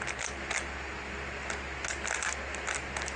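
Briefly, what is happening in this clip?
3x3 Rubik's cube being turned by hand during a speed solve: irregular plastic clicks and clacks as the layers snap round, often in quick clusters.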